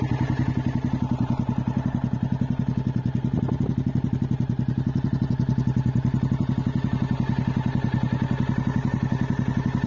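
Honda XL 600R's air-cooled single-cylinder four-stroke engine idling steadily through a Laser Produro aftermarket silencer, its exhaust beat even and regular with no change in speed.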